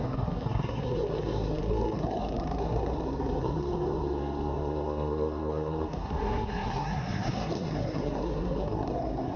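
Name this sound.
go-kart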